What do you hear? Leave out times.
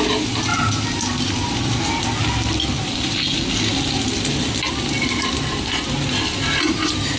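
Rava dosa frying with a faint sizzle on a hot flat pan, with scattered scrapes and taps of a metal spatula as it is slid under the dosa and folded over.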